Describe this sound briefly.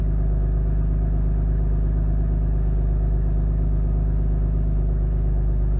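1992 Toyota Aristo's 2JZ-GTE twin-turbo 3.0 L straight-six idling steadily through its Apexi performance exhaust, just after a cold start with the engine and mufflers still cold.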